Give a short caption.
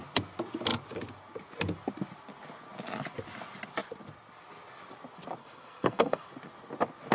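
Hard plastic clicks, knocks and rattles in irregular clusters as a Mahindra XUV500's glove box is unclipped and lowered by hand.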